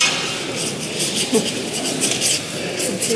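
Paintbrush worked quickly over watercolour paper: a rapid series of short, scratchy dabbing and scrubbing strokes.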